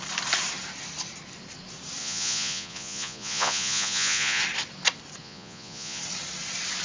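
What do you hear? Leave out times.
Sheets of scrapbook cardstock being slid and shuffled.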